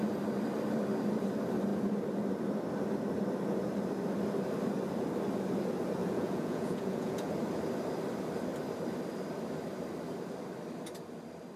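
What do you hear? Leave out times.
Airliner cockpit noise during the landing rollout.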